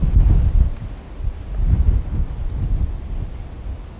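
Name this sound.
wind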